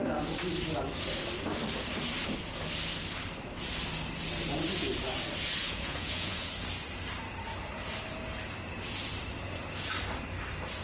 桃米里水上巷3-3號, 埔里鎮 - Thunder sound
Thunder and rain, Play majiang, Sound of insects, Dogs barking
Zoom H2n MS+XY
Nantou County, Puli Township, 水上巷, 4 May 2016, ~16:00